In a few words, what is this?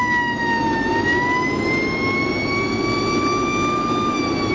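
siren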